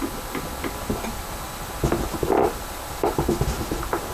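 Irregular soft clicks and knocks from a ventriloquist's dummy being worked, as its head is turned. The clicks are sparse at first, then bunch together about two to four seconds in, over a steady hiss.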